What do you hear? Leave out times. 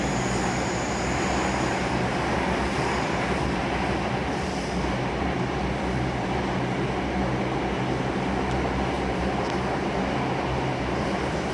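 Cabin of an Alstom Metropolis C830C metro train running between stations: a steady rumble of wheels on rail with motor hum.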